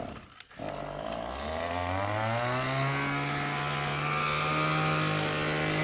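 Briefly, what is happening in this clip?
Small two-stroke brush cutter engine, a Mitsubishi TB23, pull-started with a few quick tugs.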